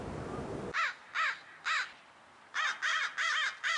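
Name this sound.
bird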